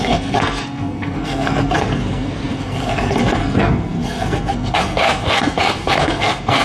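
Carrots being peeled with a hand vegetable peeler, a few separate scraping strokes. From about five seconds in, a carrot is grated on a metal box grater in quick, regular scraping strokes, about three a second.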